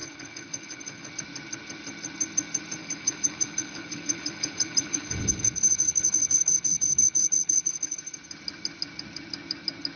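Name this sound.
metal lathe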